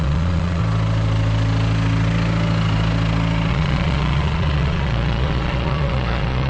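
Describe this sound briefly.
1963 Ford 2000 tractor engine running steadily while plowing snow.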